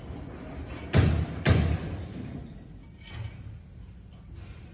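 Two dull knocks about half a second apart, over a steady low rumble.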